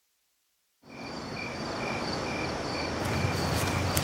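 Silence, then about a second in a night ambience fades in: a cricket chirping steadily, about two chirps a second, over a low background hum.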